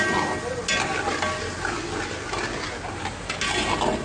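Metal spatula stirring thick masala gravy in a metal pan, scraping and knocking against the pan, with two ringing clinks in the first second, over the sizzle of the cooking gravy.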